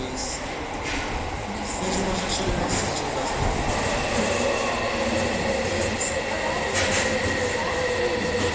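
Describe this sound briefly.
Tokyo Metro 16000 series electric train pulling into an underground platform and braking. A steadily falling whine from its traction motors drops in pitch as it slows, over a loud rumble of wheels with scattered clicks from the rail joints.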